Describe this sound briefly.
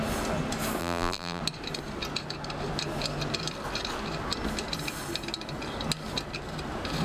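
Coleman Feather single-burner stove being handled.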